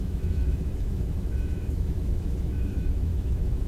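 Bedside heart monitor beeping in time with a slow pulse of about 50 beats a minute: four short two-tone beeps a little over a second apart, over a low steady hum.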